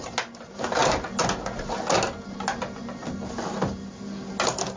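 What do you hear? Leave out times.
Rod hockey game in play: irregular clacking and rattling of the control rods, plastic players and puck, with several sharper knocks.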